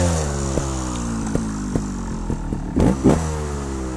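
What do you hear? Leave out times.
Trials motorcycle engine ridden at low speed, blipped sharply several times, each rev sweeping up and falling away.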